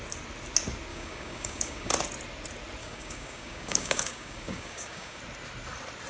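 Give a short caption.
A handful of scattered light clicks and taps as an Old English Sheepdog puppy mouths and paws at a hard plastic battery-powered ball toy.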